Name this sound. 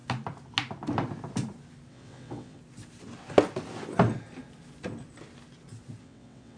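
chainsaw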